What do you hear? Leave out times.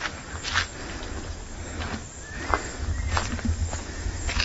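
Footsteps of someone walking a dirt trail covered in dry fallen leaves, each step a soft irregular crunch.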